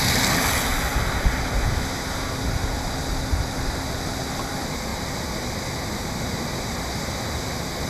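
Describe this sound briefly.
Steady rushing of water from a fire hydrant sheared off at its base, gushing high into the air and flooding the road.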